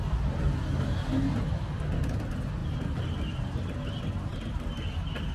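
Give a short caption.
Steady low rumble of wind and road noise from a moving bicycle ride.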